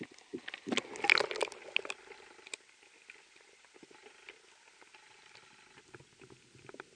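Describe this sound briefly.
Muffled stream water heard through an underwater camera housing.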